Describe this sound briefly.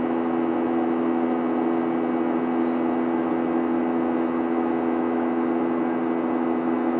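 Boeing 737 cabin noise heard from a window seat in flight: the engines' steady drone with a few low held tones over a constant rush of air.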